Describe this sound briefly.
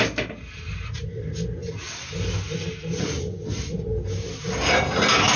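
Pots and pans clattering on a gas stove: scattered knocks and clanks of metal cookware.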